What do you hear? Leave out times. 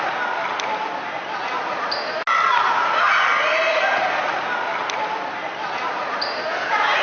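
Players' voices shouting and calling across a large, echoing sports hall during a futsal game, with the ball thudding on the floor.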